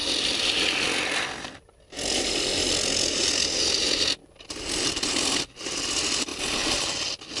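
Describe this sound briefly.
Turning tool cutting the outside of a spinning silver maple bowl blank on a wood lathe: a loud shearing scrape, with a whistling tone that slides down in pitch as the tool sweeps across in several of the passes.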